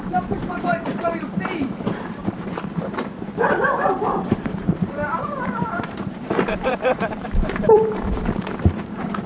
Foreland - a sound walk we took
England, United Kingdom, European Union